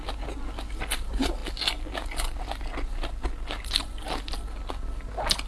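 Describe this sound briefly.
Close-miked chewing and crunching of food in a person's mouth, an irregular run of clicks and crunches.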